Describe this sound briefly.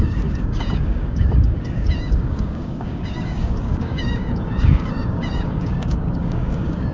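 A flock of gulls calling over the water, giving runs of short arched squawks again and again.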